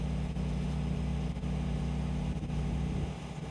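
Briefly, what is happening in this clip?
Stick welding arc crackling over the steady running of a welding rig's engine-driven welder. The engine note steps up and drops back several times.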